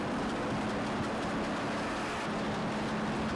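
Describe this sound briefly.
Loud, steady wind and road noise through the open window of a moving 1967 Volkswagen split-screen van, over the steady drone of its air-cooled flat-four engine.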